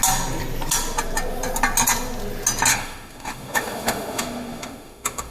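Sharp metal clicks and taps as the internal parts of a diffusion pump are fitted by hand inside its metal body. The clicks are loudest in the first half and fade toward the end.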